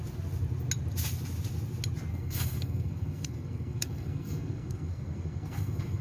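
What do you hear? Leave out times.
A steady low rumble, with scattered light clinks and scrapes of a metal spoon and fork against a ceramic bowl and plate.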